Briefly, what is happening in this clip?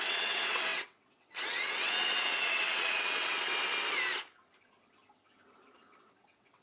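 Cordless drill with an 8 mm bit reaming out undersized holes in a 3D-printed ABS part.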